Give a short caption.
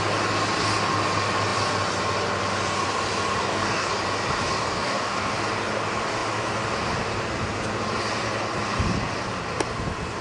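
Heavy farm tractor engines running steadily while handling chopped maize silage.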